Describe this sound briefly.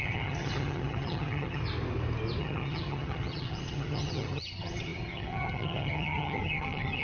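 Birds chirping in short, repeated notes over the steady low rush of a flowing stream.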